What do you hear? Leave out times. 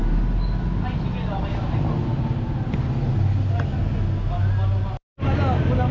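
Background voices talking over a steady low rumble of street traffic.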